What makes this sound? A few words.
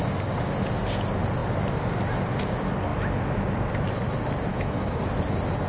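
insect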